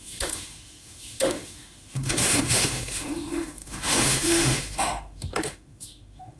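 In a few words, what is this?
freezer frost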